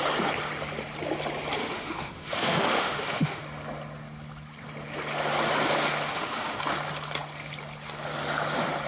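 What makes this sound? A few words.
waves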